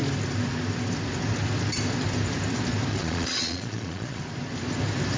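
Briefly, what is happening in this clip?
A metal spoon clinking against a stainless-steel steamer basket a few times.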